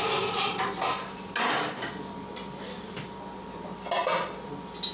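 Cookware clattering: a pot pulled from a cupboard and set down at the sink, with a bowl of rice set onto it to drain. Several sharp clanks in the first two seconds, then two more about four seconds in.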